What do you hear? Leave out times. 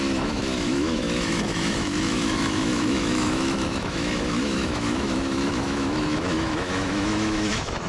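Dirt bike engine running as the bike is ridden off-road, its pitch rising and falling constantly with the throttle.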